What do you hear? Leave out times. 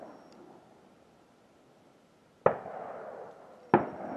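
Three gunshots from the boar drive.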